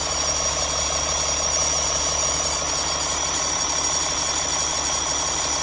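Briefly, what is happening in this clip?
Renault Kerax tipper truck's diesel engine idling steadily, heard close up in the open engine bay with the cab tilted forward.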